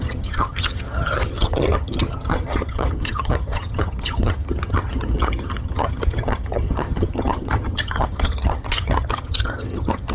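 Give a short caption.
A person chewing and biting a crisp, crunchy food close to the microphone, with dense, rapid crunches.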